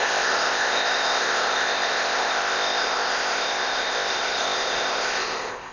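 Corded electric drill spinning a grinding wheel against a car tire's sidewall, grinding off the rubber to prep the sidewall for tire lettering. It spins up quickly with a rising whine, runs steadily under load for about five seconds, then winds down near the end.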